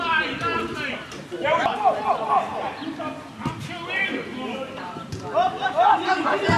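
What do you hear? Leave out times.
Players' voices shouting and calling to each other across a football pitch, with a few short sharp knocks.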